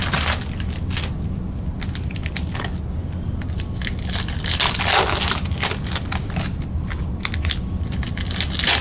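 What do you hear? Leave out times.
Foil baseball-card pack wrappers crinkling and tearing open by hand, in several short irregular bursts.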